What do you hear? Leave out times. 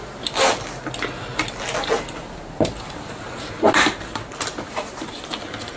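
A handful of small clicks, knocks and brief rustles from plastic camcorder casing parts being handled and fitted by hand.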